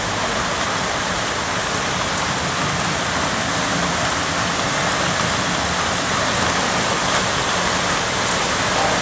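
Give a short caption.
Steady thunderstorm rain falling, an even hiss that holds at the same level throughout.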